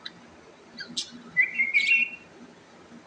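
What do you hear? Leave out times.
Caged budgerigars and cockatiels chirping.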